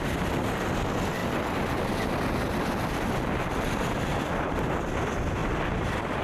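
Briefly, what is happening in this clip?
Steady rush of road traffic and wind noise.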